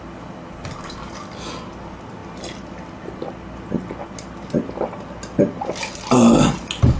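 A man drinking from a can, with a few soft gulps and swallows. A short, loud burst of breath comes about six seconds in as he lowers it.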